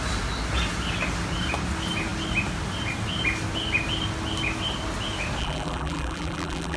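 Bird chirping: a high note and a lower note, repeated rapidly over and over for about five seconds from about half a second in, over steady background noise and a faint hum.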